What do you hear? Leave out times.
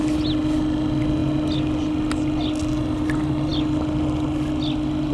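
Electric trolling motor running at a steady speed, driving a home-made egg-shaped propeller: a constant whine over a low hum.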